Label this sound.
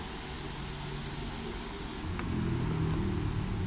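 background noise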